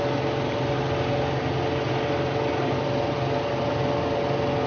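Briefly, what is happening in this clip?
John Deere 4075R compact tractor's diesel engine and PTO-driven flex-wing mower running steadily at working speed under mowing load, a constant hum with a steady whine in it.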